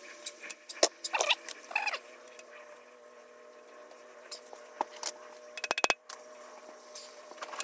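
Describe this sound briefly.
Socket ratchet clicking and metal tools clinking while the cylinder head bolts are undone, in scattered clicks and short quick runs of clicks.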